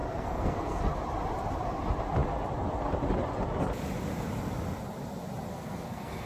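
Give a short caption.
Jeep Wrangler driving on a road, heard from inside the cabin: loud, steady road and wind noise over a deep rumble.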